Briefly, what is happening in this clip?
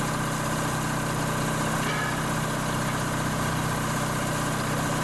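The engine of an old Unit crawler crane running steadily as the crane works.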